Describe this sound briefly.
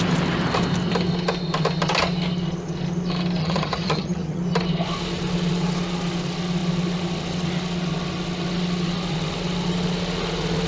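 A film explosion.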